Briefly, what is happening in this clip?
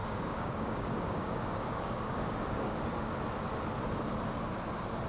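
Cruise ship Carnival Glory's machinery giving a steady low rumble with a hum as it moves out under way close by.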